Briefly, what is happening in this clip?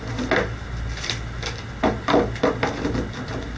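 Small plastic mesh baskets being set down on a table and knocked against each other.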